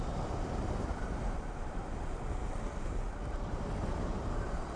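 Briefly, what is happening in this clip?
Motorcycle cruising at a steady road speed: heavy wind rush over the microphone, with the engine's steady note underneath.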